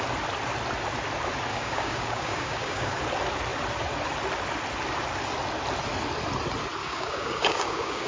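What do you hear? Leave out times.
Shallow woodland creek babbling steadily over a stony riffle.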